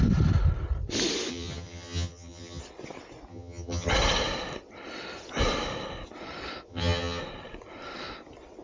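A man breathing hard, with loud breathy exhales about every second and a half and a thump just after the start.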